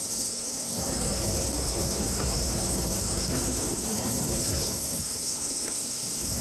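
Outdoor ambience: a steady high-pitched hiss like insects chirring, with a low rumble like wind on the microphone coming in about half a second in, and a few faint scattered ticks.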